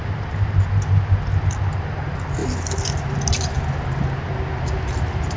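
Squirrels scampering and scratching over wood-chip mulch: scattered light patters and ticks, bunched about two and a half to three and a half seconds in and again near the end, over a steady low rumble.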